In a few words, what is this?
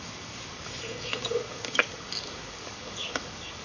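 animal chirps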